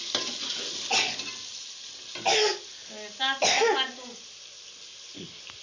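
Potato curry frying in an aluminium pot on a gas stove, hissing steadily as a steel ladle stirs it. Two short, louder vocal bursts, like coughs, break in around the middle.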